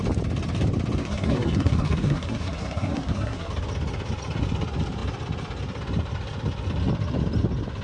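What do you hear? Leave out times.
John Deere 5104 tractor's three-cylinder diesel engine running steadily under load as it pulls a seed drill rigged as a tine weeder through the crop rows.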